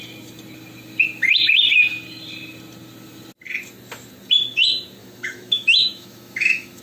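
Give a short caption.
Ruby-throated bulbul (kutilang emas) singing.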